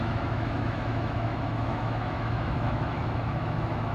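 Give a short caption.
Commuter train running away down the line, its rumble slowly fading, over a steady low hum.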